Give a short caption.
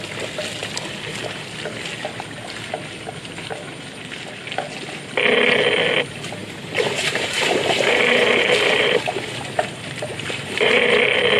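Water buffalo grazing, tearing and chewing wet grass with a steady crackle.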